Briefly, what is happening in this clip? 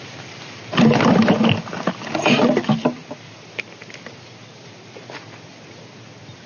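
Liquid poured from a plastic jug into a plastic bottle.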